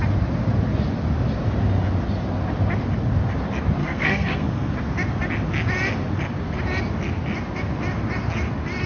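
Ducks quacking in runs of short calls, starting about three seconds in and going on to near the end, over a low steady rumble.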